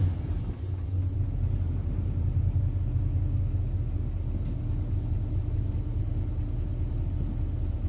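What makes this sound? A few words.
car engine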